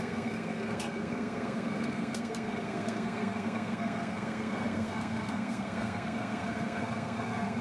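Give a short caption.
Steady mechanical hum of kitchen equipment.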